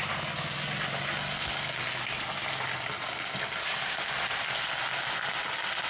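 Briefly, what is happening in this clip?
Fish pieces deep-frying in hot oil in an aluminium pan, a steady sizzle.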